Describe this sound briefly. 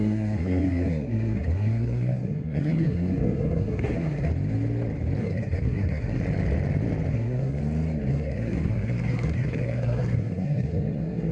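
Demolition derby car engines revving up and down over and over, several engines overlapping.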